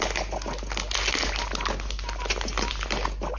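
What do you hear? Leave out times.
Bounty bar wrapper crinkling and crackling as it is handled and torn open.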